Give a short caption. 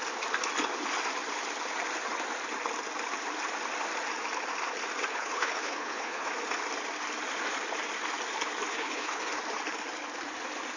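Water rushing and splashing steadily, as of a fast stream or small waterfall.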